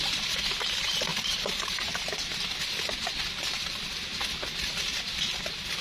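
Light irregular clicks and crackles, several a second with a sharper one about one and a half seconds in, from hands working in damp leaf litter and a small knife scraping soil off the stem of a freshly picked wild mushroom, over a steady high hiss.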